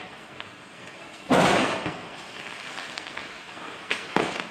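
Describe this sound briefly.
Diwali fireworks going off.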